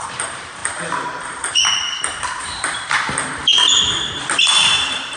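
Table tennis rally: the ball clicks irregularly off the rackets and bounces on the table, some hits ringing briefly. The two loudest come about two thirds of the way through, and the hall's echo trails each hit.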